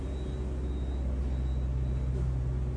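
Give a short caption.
Steady low hum of a Sentosa Express monorail train standing at the platform, with a faint high whine that comes and goes.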